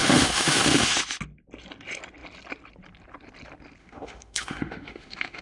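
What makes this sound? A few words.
eating noodles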